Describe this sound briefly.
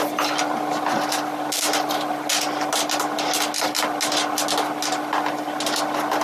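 Cardboard jigsaw puzzle pieces clicking against each other and the table top as hands sift and sort through piles of them: many small, irregular, quiet clicks over a faint steady hum.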